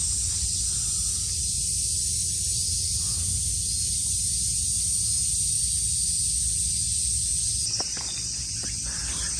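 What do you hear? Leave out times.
Steady, shrill buzzing of insects in the trees, with wind rumbling on the microphone.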